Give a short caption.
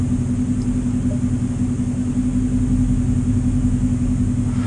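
Car engine idling, heard from inside the cabin: a steady low rumble that swells and eases slowly in loudness.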